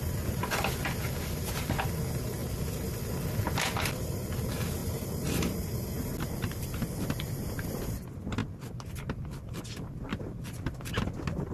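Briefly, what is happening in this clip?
Steamed egg cooking in a black earthenware pot on a gas stove, with a steady low background and scattered small clicks and taps.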